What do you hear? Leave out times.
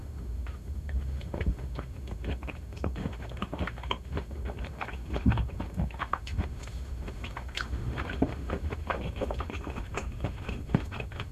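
Close-miked chewing of soft, chewy rice cakes in cream sauce: a dense run of wet, sticky mouth clicks and smacks.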